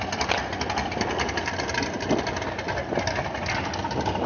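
An engine running steadily, with a fast, even beat.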